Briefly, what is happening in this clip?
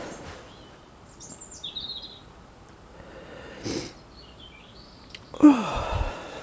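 Coat fabric rustling close to the microphone as the wearer moves, with small birds chirping in the garden now and then.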